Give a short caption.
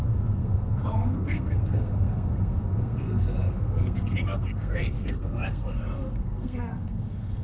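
Steady road and engine rumble inside a moving car's cabin, with short, high, wavering whines from a puppy at times.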